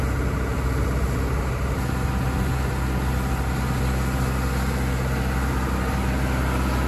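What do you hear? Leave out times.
Isuzu 100 hp diesel inboard engine of a wasen fishing boat running steadily at high speed, with water rushing past the hull.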